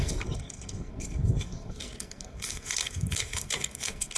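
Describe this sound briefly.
Plastic 3x3 Rubik's cube being turned quickly by hand while being solved: rapid runs of sharp clicks as the layers snap round. The clicks come in spurts, with short pauses between them.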